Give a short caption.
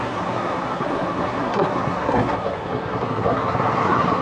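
A motorbike's engine running as it rides slowly.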